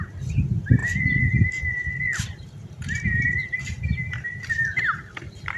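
A person whistling one long, steady note over and over, about four times, each note ending in a quick drop in pitch: a recall whistle for free-flying lovebirds. Short sharp chirps come between the whistles, over a low rumble.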